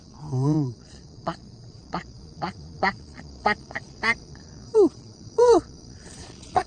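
Duck quacking in short calls spaced about half a second apart, with two falling quacks past the middle and a fast run of about four quacks a second near the end, over a steady high insect drone. Two drawn-out low vocal sounds come at the very start.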